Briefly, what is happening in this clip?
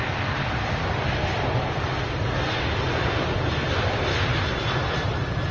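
Boeing 737-700's two CFM56-7B turbofan engines spooling up to takeoff thrust.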